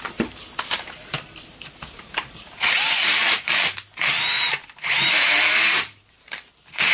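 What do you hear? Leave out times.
Cordless drill-driver running in short bursts, driving screws into the rotary hammer's motor housing cover.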